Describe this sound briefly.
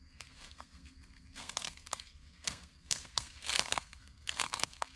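Dry leaves and brush crackling and crunching under a hand, with papery snapping and tearing as a wasp comb is pulled loose.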